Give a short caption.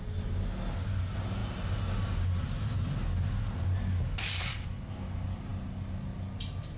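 Steady low mechanical hum.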